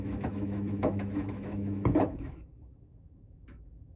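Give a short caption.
Hoover DXA front-loading washing machine tumbling its load in the rinse.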